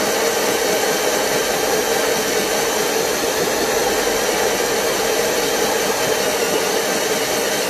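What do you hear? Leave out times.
Power drill running steadily with a small hole-saw bit grinding through a hard white dish, a continuous whirring and grinding.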